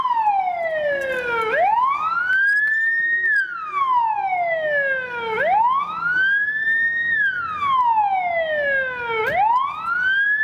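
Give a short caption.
Police car siren sounding a wail. Each cycle rises quickly to a peak.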